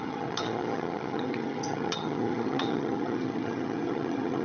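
Light metallic clinks, about six, at uneven intervals: a steel needle tapping against the metal holding cup while a cricket ball core is hand-stitched. A steady low hum runs underneath.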